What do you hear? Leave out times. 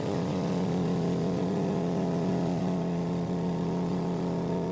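Mud bog truck's engine held at high revs as the truck churns through deep mud.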